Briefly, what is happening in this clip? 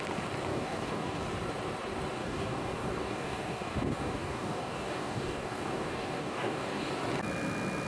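Outdoor ambient noise: a steady hiss dotted with many small crackles and ticks.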